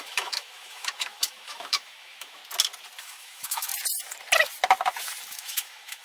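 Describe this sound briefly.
Scattered sharp clicks, taps and light rattles of small parts and tools being handled.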